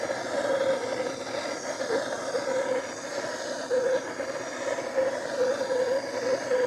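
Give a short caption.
Hand gas torch burning steadily, a continuous hiss with a wavering rumble in it, as its flame heats the aluminum crankcase around a bearing bore so the bearing will go in more easily.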